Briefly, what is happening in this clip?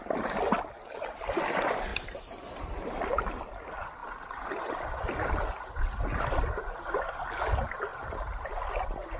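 Legs wading through shallow creek water.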